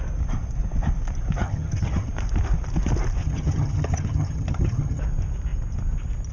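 Hooves of a chestnut cutting mare loping on arena dirt under a rider: a steady run of soft, uneven hoofbeats.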